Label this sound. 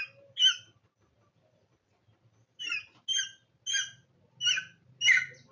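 bird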